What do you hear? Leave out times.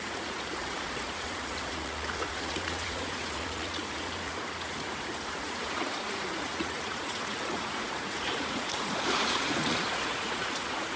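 River current flowing steadily, an even rushing of water.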